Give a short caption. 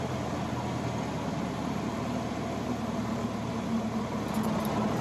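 Cockpit noise of a 1946 Cessna 140 landing: the small four-cylinder piston engine runs steadily under a rush of wind noise as the plane crosses the threshold and rolls out on the runway.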